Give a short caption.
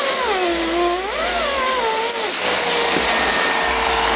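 Hoover Platinum Collection cyclonic bagless upright vacuum cleaner running steadily, a constant rush of air with a high motor whine.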